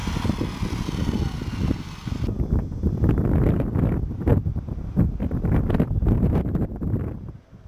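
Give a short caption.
Radio-controlled cars racing, their motors giving whining pitch sweeps that rise and fall.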